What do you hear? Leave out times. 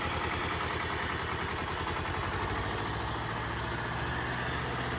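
The diesel engine of a Mitsubishi MT372 compact tractor, running steadily.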